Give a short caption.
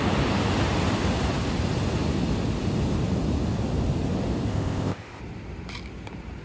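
Sea surf breaking and washing up a sandy beach: a steady, dense rush of waves.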